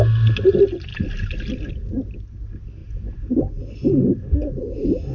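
Muffled underwater sound of scuba divers breathing through their regulators, with irregular low gurgles of exhaled bubbles. A steady hum cuts off about half a second in.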